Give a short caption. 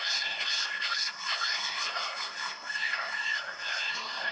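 A flock of black skimmers calling.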